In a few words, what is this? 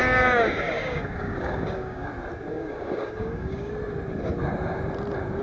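snowmobile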